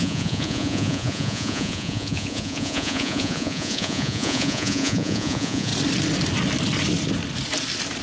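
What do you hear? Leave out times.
A mountain bike, a 2000 Klein Attitude Race, ridden along dirt singletrack and heard from a chest-mounted camera: a steady rush of tyre and wind noise with frequent clattering knocks and rattles as the bike goes over rocks and roots.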